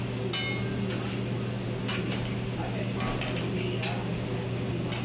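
Omelets sizzling on a flat-top griddle while a metal spatula clinks and scrapes against the steel plate, a ringing clink about half a second in and a few more clinks after. A steady low hum runs underneath.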